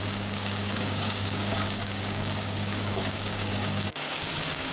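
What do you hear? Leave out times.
Paneer slabs and diced bell peppers sizzling steadily as they fry in a little oil in a nonstick frying pan, with a spatula clicking and scraping against the pan as it turns the paneer.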